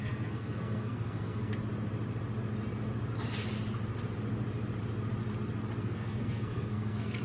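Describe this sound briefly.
Steady low hum of a kitchen appliance, with a few brief crinkles of a plastic bacon package being handled.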